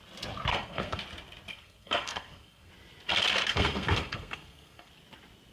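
Footsteps crunching on loose rock ballast and gravel: three slow, uneven steps, the loudest about halfway through.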